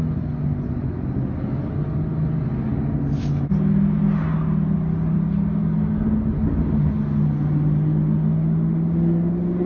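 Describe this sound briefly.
Car engine heard from inside a moving car's cabin over road rumble, its note climbing and dropping again and again as it accelerates and changes gear.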